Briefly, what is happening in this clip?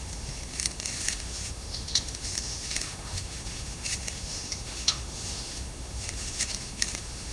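A 1/4-20 hand tap turned in a tap wrench, cutting threads in a steel plate: small irregular metallic clicks and scrapes as it cuts.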